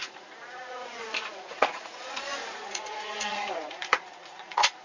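A motor vehicle passing by: its engine note rises and swells, then drops in pitch about four seconds in. Several sharp clicks and knocks are heard over it.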